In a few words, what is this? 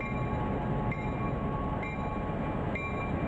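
diesel locomotive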